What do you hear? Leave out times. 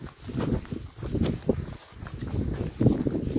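Gusts of wind buffeting the microphone in uneven surges of low rumble.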